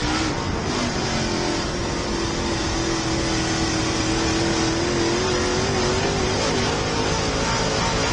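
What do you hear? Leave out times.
Super Late Model dirt race car's V8 engine at racing speed, heard from inside the car. The engine note holds high.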